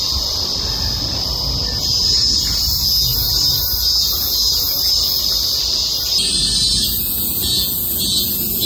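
Steady chorus of insects, a continuous high-pitched buzz; about six seconds in, a second insect joins with a pulsing call repeating roughly one and a half times a second. A low rumble runs underneath.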